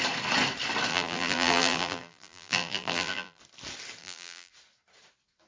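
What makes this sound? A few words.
plastic tiles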